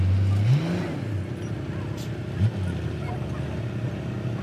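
A motor vehicle engine revving up and dropping back. Its pitch rises over the first second and falls, with a second short rev about two and a half seconds in.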